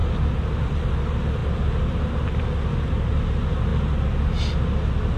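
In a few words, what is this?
bees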